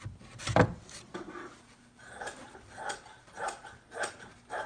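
A single sharp wooden knock about a second in, as the pine lid of a wooden pigeon feeder is handled on its seat. This is followed by soft, evenly spaced knocks and shuffles about twice a second.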